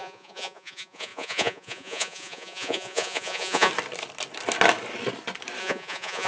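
Rustling and crinkling of packaging being handled, broken by many small irregular clicks and knocks.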